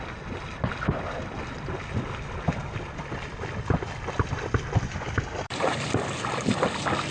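Scattered knocks and rustles in a reed blind. About five and a half seconds in, a retriever dog wades through shallow water and reeds, splashing.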